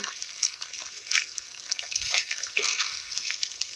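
A heap of small pond fish flapping and wriggling in shallow water on a net, making irregular short wet splashes and patters.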